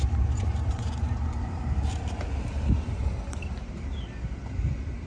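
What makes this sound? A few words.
hose fitting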